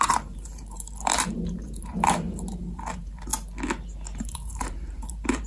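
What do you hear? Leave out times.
A person chewing and eating a wet chalk paste.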